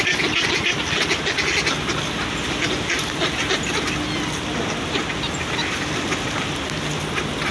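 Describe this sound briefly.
A flock of mallard ducks quacking.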